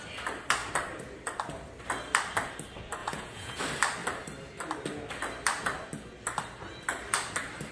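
Table tennis rally of repeated forehand drives against backspin balls. The plastic ball clicks sharply off the rubber bats and ticks on the table, about two to three clicks a second in a steady rhythm.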